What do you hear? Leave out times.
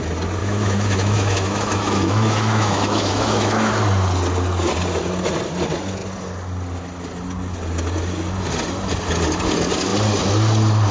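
Mowrator S1 remote-controlled lawn mower cutting long grass.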